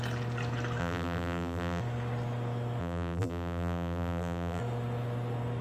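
Soapy water trickling through a plastic funnel into a glass jar, over a steady low electrical hum.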